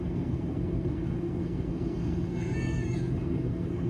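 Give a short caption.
Steady cabin roar of a passenger airliner in flight, engines and airflow, with a constant low hum underneath.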